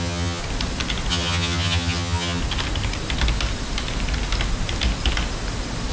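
Typing on a computer keyboard to enter login details: a quick, uneven run of key clicks lasting about five seconds, over a low steady hum.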